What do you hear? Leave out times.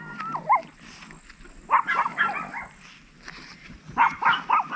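Chihuahuas yipping and whining while puppies play-fight.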